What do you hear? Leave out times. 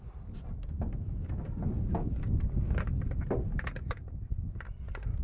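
A handheld spotlight and its electrical cord being coiled and handled in a boat: scattered light knocks and clicks over a steady low rumble.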